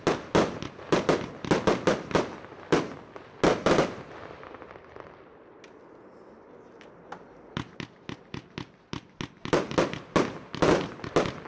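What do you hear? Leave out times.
Vuurwerk Totaal Gold Brutality, a 100-shot 30 mm firework cake, firing.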